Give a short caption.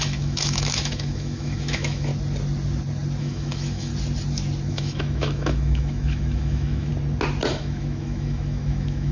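Unpacking a small cardboard parcel.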